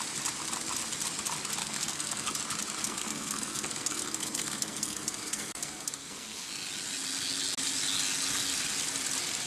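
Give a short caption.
Märklin H0 model trains running on metal M-track: a continuous rattle of small wheels over the rails with many fine clicks, a hiss and the whir of the locomotive motors.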